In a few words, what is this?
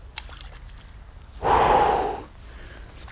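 gasp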